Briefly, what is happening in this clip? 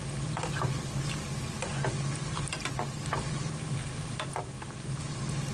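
Breaded arancini deep-frying in a small pot of oil, a faint steady sizzle over a low hum. Scattered sharp clicks and pops come through.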